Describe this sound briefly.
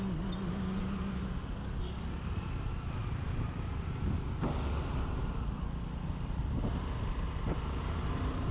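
Motorcycle riding through city traffic: steady engine and wind rumble on the onboard mic.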